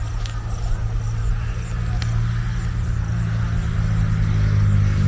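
Crickets trilling at nightfall over a steady low motor hum that grows louder near the end.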